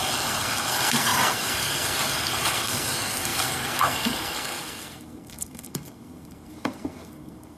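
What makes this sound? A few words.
stir-fry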